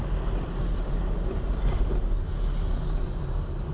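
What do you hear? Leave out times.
Car engine and road noise heard from inside the cabin while driving, a steady low rumble.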